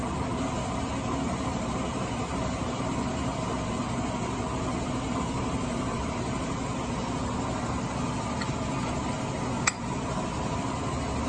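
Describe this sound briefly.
A steady engine-like drone.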